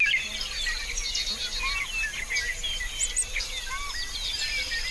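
Many small birds chirping and twittering at once, a dense overlapping chorus of short high calls, with a lower hooked call repeating about every two seconds.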